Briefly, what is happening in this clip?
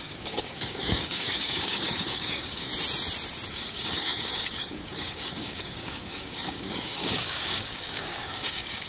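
Plastic bag rustling and crinkling as it is handled, in irregular bursts with a few louder crackles.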